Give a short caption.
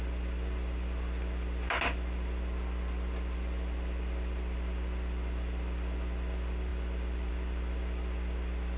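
Steady low electrical hum, unchanging throughout.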